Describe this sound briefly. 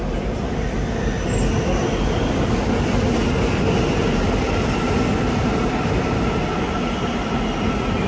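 Seoul Subway Line 4 electric train pulling into the station.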